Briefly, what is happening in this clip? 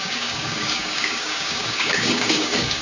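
Hot water running from a bathroom tap into the sink as soapy hands are rinsed under it, a steady splashing with a couple of sharper splashes.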